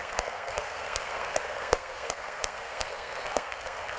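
Audience applauding, with sharper single claps close to the microphone, about three a second.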